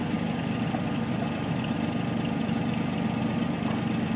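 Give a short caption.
Kubota U25-3 mini excavator's diesel engine running steadily as the machine digs and swings sand.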